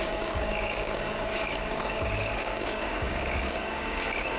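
Electric hand mixer running at low speed with a steady motor whine, its beaters breaking up stiff, hot cooked choux dough in a glass bowl to cool it, with irregular knocks from the beaters in the bowl.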